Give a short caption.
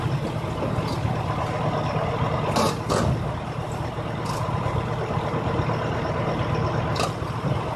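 Heavy diesel engine running steadily at idle, with a few short knocks and clatters now and then.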